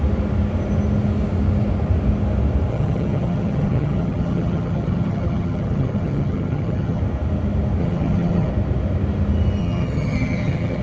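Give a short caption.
Electric trains passing over a railway bridge.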